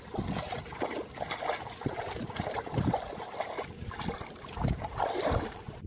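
Shallow muddy water sloshing and splashing in irregular bursts with dull thumps, as hands and legs churn through it while groping for fish. About six seconds in, the sound drops off and turns dull.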